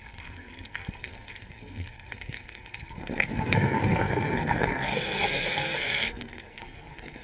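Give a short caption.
Underwater recording.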